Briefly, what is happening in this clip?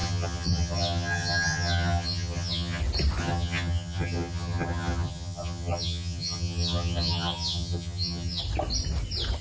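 Birds chirping: many short high calls in quick runs throughout.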